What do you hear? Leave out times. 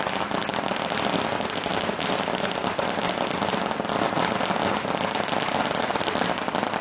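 Firecrackers going off in a dense, unbroken crackle.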